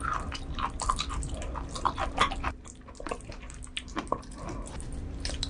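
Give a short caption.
Close-miked wet eating sounds of raw ice gobies: dense squelching, smacking chewing and slurping.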